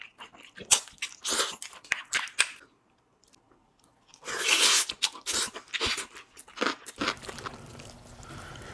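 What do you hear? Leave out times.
Close-miked eating of spicy cheese-and-corn fire noodles: noodles slurped in a few longer bursts and chewed with many short sticky clicks.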